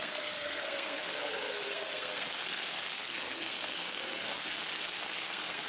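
A ground firework fountain burning with a steady loud spray of hissing sparks, with a few faint whistling tones in the first half.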